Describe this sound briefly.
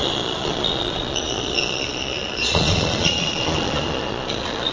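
Indoor futsal being played: the ball is kicked and bounces on the hard court floor in several sharp knocks. Players' shoes give off high squeaks on the court throughout.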